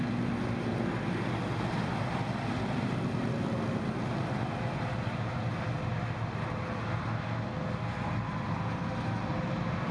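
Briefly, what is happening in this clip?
Steady interstate traffic passing: tractor-trailers and motorcycles, a continuous mix of engine and tyre noise with engine pitches slowly rising and falling as vehicles go by.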